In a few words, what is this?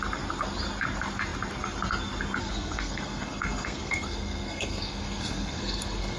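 spoon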